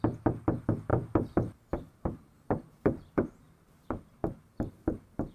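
Knuckles knocking on the sheet-metal trunk lid of a 2018 Dodge Challenger in a knock test for panel resonance. A quick run of knocks on the bare lid comes first, then sparser knocks with gaps, and more knocks after 120-mil sound deadener has been added to the lid's pockets, which makes a nice difference.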